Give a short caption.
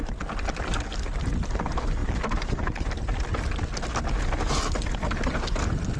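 Electric mountain bike running fast down a loose stony trail: tyres crunching over gravel and rock with constant rattles and clicks from the bike, and wind buffeting the microphone.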